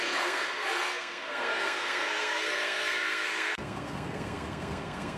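Drag-racing car engine at high revs accelerating down the strip, heard from afar, its pitch rising and shifting. About four seconds in it cuts abruptly to the low, heavy rumble of a car doing a burnout, engine running hard with spinning tyres.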